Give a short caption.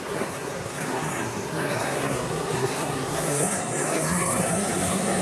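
Komatsu hydraulic excavator's diesel engine running continuously, rising and falling in pitch and loudness several times as the boom and bucket dig under hydraulic load.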